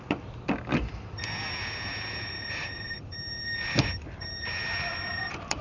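Power drill driving Phillips-head screws into a third brake light on a pickup's cab roof. The motor whines steadily, starting about one and a half seconds in, stops briefly twice, and cuts off shortly before the end. There are a few light clicks before it starts and a sharp click about four seconds in.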